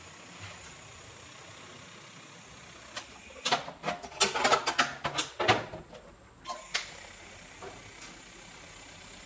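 Metal knocking and clattering as a thin 1.2 mm stainless steel tank is handled and shifted on the workbench, a burst of irregular knocks lasting about three seconds from roughly three and a half seconds in. Before and after it there is only a faint steady background.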